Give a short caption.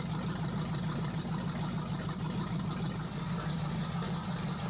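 Chevy 350 small-block V8 running at idle with a steady, lumpy note.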